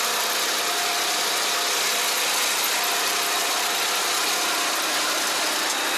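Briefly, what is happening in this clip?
Small engine of a ride-on pesticide sprayer running steadily and loud, close by.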